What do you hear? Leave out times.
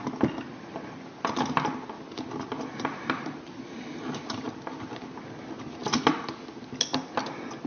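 Small plastic and metal parts of a scale-model car's rear suspension clicking and rattling in irregular taps as they are handled and fitted together.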